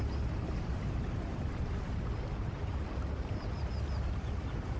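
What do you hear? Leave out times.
Steady rain with a low rumble of wind on the microphone.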